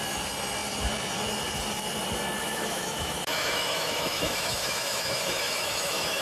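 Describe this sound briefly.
Benchtop table saw ripping OSB sheet into strips: a loud, steady whine of the blade cutting through the board.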